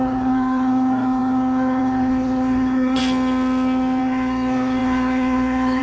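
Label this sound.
planer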